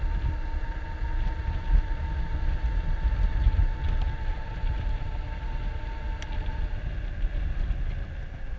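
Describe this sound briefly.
Electric bike's motor whining as the bike rides along.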